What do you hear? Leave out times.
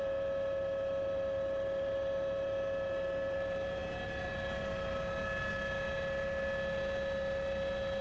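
Helicopter in flight heard from inside the cabin: a loud, steady drone of engine and rotors with a strong steady whine over a low hum.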